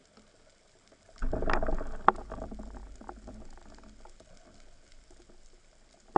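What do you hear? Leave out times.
Speargun handled underwater: a faint steady underwater hiss.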